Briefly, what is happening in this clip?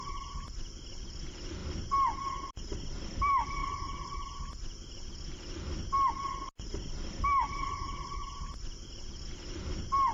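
A short recording of animal calls looped over and over.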